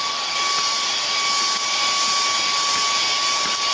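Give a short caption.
Cordless stick vacuum cleaner running steadily with a high whine, sucking dust off a knitting machine's needle bed and carriage.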